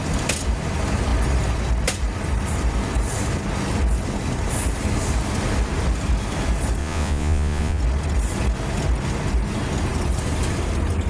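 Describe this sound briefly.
Steady engine and tyre rumble of a moving road vehicle, heard from inside the cabin while it cruises along a highway.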